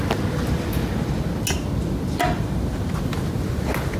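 Four short, sharp clicks over a low steady hum, the loudest about two and a half seconds in.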